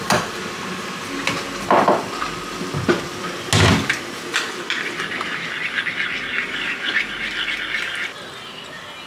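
A few sharp knocks as a bottle is put back in a kitchen cabinet, the loudest about three and a half seconds in, then a metal spoon stirring thick peanut sauce in a small ceramic bowl, a quick run of light scrapes and clinks for about three seconds that stops near the end.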